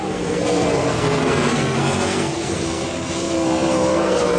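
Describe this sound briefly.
Several winged sprint cars racing on a dirt oval, their engines revving up and down through the turns. The sound swells and fades repeatedly as the cars come past and move away around the track.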